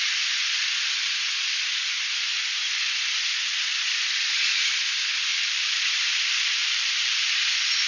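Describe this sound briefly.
Fingers rubbing and scratching through hair on the scalp during a head massage: a steady close rustle.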